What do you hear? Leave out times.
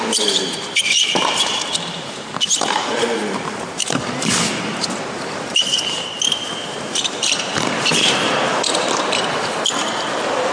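Long tennis rally on an indoor hard court.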